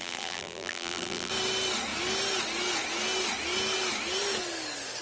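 Porter-Cable 2610 7-amp corded drill turning a spade bit into a block of wood. The motor whine cuts out briefly about half a second in, then runs again, its pitch dipping and recovering several times as the bit bites. It winds down near the end.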